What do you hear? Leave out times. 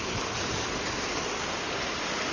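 Steady rush of churning river water, the flow pouring in and boiling up white and foamy below a concrete wall.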